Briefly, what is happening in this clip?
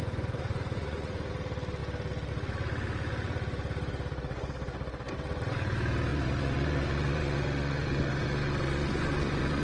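Motorcycle engine running while riding, a steady drone.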